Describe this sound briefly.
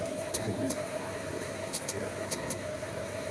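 Small stepper motors salvaged from DVD drives driving a homemade Arduino CNC pen plotter as it draws: a steady whine with many irregular light clicks and ticks from the moving carriages.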